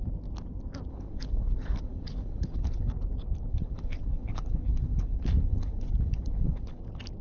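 Several kittens chewing and biting raw meat scraps at close range: many quick, irregular wet clicks and small crunches. A steady low rumble runs underneath.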